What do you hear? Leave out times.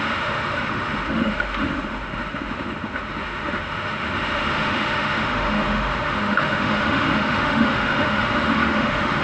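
Steady rush of wind over the microphone of a camera mounted on a hang glider in flight, with two brief sharp clicks far apart.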